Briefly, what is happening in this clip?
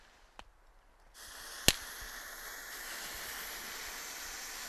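Small category 1 firework fountain hissing steadily as it burns, with one sharp crack just after it starts.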